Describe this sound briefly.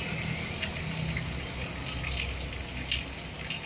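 Heavy rain falling, with water splashing and dripping close by, and cars and a motorbike swishing past on the wet road under a low traffic rumble.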